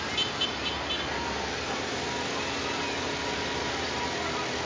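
Farm tractor engine running steadily as it passes at parade pace. A quick run of about five short, high jingling ticks comes about half a second in.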